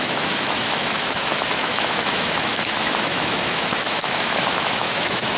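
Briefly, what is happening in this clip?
Steady heavy rain hissing down, with thunder rumbling.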